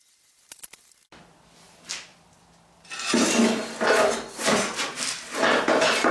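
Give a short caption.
Old metal brake lines, fuel line and wiring clattering and scraping as they are dragged out from under an MG and across a concrete floor: a few light clicks.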